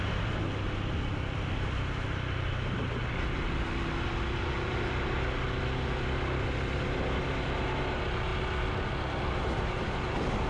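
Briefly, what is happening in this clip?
Honda Super Cub C125's 125 cc air-cooled single-cylinder four-stroke engine and exhaust running under way while riding. The engine note steps up and down several times as the speed changes.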